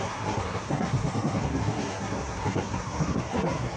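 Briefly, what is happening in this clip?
Indian Railways passenger train running at speed, heard from inside the coach: a steady rumble with the wheels clattering over the rail joints in an uneven stream of knocks.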